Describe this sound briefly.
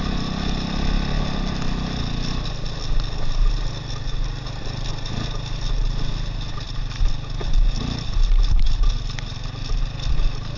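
Engine of a 2x2 all-wheel-drive off-road motorcycle running steadily under way.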